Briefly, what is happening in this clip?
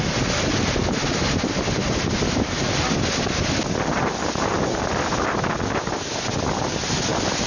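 Waterfall rushing, with wind buffeting the microphone.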